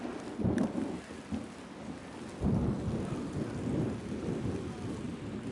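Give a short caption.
Thunder rumbling in several loud surges over steady rain.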